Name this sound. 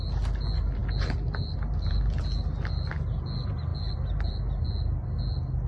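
cricket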